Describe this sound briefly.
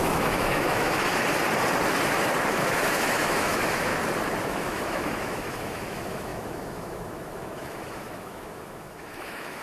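Ocean surf: a steady wash of breaking waves that fades slowly away.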